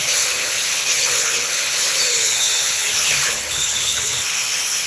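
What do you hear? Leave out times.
Electric die grinder with a carving burr running against cedar wood, its motor whine wavering in pitch as the bit is pressed in and eased off. The sound changes abruptly a few times where clips are joined.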